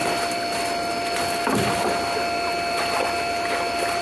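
A few hollow knocks and some clatter as a fish dip net is handled against the wooden rim of a hatchery holding tank, the loudest about two seconds in. Under them runs a steady mechanical hum with a thin high whine.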